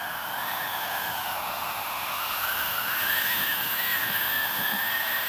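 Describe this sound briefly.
Small 3-inch cinewhoop quadcopter's motors and propellers whining in flight, the pitch wavering up and down with the throttle.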